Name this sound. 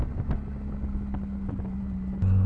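car engine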